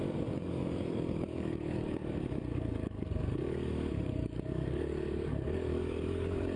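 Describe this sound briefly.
Dirt bike engine running under way, its pitch rising and falling again and again as the throttle is worked and gears change.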